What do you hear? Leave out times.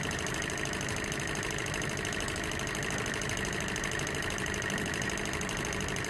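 SH-021 coaxial swing-arm beta Stirling engine running steadily at speed: a quiet, smooth, rapid mechanical whir from its swinging linkage and flywheel.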